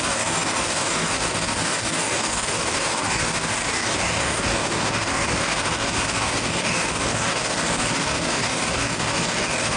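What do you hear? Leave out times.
Sawmill band saw running and cutting breadfruit (sukun) wood: a loud, unbroken sawing noise over the steady hum of the machine's drive.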